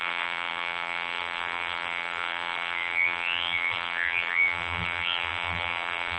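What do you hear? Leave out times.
A small stream trickling steadily over stones.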